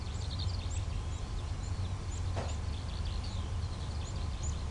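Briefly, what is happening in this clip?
Small birds chirping in quick, repeated high notes over a steady low rumble.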